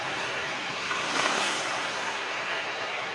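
Jet engines of a Boeing 737 airliner running on the runway at the start of its take-off, a steady rushing noise that swells slightly about a second in.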